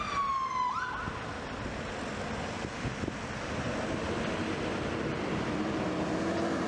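Fire engine's wail siren sweeping down in pitch and cutting off about a second in with a short upward chirp, followed by the truck's engine and road noise as it comes closer.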